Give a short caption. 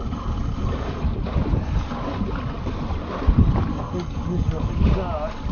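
Wind buffeting the microphone over water washing against a small boat's hull, with snatches of voices.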